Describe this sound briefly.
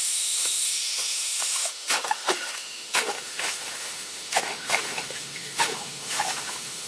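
A long-handled hoe hacks and tears through bamboo, grass and ferns, with repeated sharp chops and crackling, rustling leaves.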